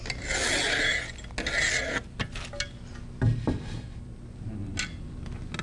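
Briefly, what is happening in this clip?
Pencil scratching a line down a painted wall along a level, in three scratchy strokes. Between the strokes come a few light knocks.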